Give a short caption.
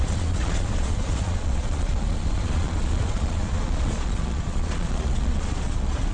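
1982 Chevrolet Blue Bird school bus's 366 V8 engine running steadily at cruising speed, heard from inside the cab along with road and body noise.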